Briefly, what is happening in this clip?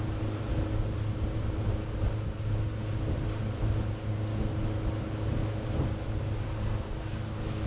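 Passenger launch's motor running steadily under way, a constant hum with rushing wind and water noise on board.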